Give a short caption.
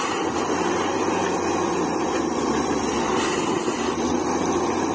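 Truck-mounted borewell drilling rig running steadily, its engine driving the drill rod as it turns down into the ground.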